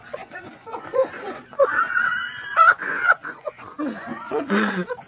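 People laughing and shouting, with a high held cry about one and a half seconds in and a sharp knock near the end.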